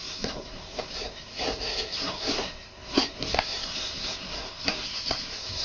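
Small plastic slime containers being handled and set down: irregular light clicks and taps, several a second, over a faint steady hum.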